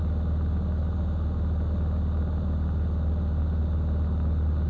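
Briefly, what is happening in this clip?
Mustang II light aircraft's piston engine and propeller droning steadily in flight, heard from inside the cockpit.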